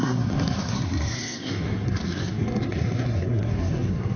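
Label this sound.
car engine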